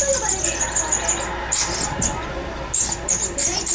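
A squeaky toy macaron squeezed over and over, giving quick runs of high squeaks, with a lull in the middle.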